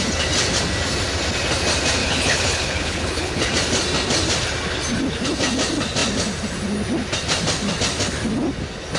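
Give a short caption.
Amtrak Superliner bi-level passenger cars rolling past at speed, with a steady rumble and repeated groups of wheel clicks over rail joints.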